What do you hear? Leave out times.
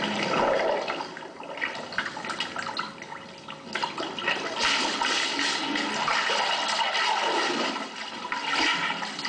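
Water splashing and sloshing irregularly in a metal drum as a person moves in it and reaches into the water, loud throughout. It is heard from a film soundtrack playing over a screening room's speakers.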